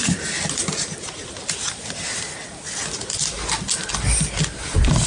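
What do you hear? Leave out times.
Origami paper being folded and creased by hand: scattered light crinkles and rustles of the sheet.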